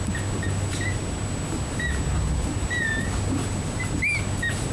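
Two-week-old Maltese puppy giving a series of faint, high-pitched squeaks and whimpers, short cries every second or so, the loudest about four seconds in.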